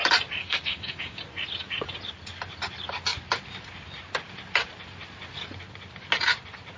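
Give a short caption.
A metal spoon clinks and scrapes against metal cooking pots and a plate as rice and stew are dished out.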